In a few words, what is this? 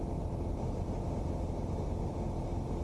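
airplane engine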